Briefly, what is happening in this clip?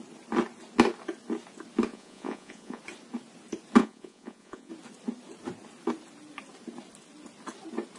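A person biting and chewing dry clay chunks close to the microphone.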